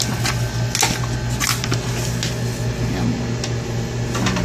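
Handling noise as rice is tipped from a foil tray onto a plastic sheet: crinkling and rustling, with a few sharp clicks, the loudest about a second in and again shortly after. A steady low hum runs underneath.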